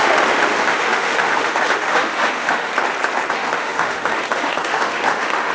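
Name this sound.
applause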